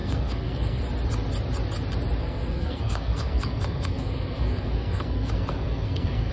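Light, scattered taps and rubs of a foam ink blending tool dabbed along the edges of a paper flower cut-out, over a steady low hum.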